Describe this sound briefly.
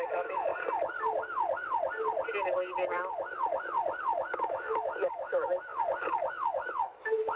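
Police car siren: a slow wail that falls and rises again.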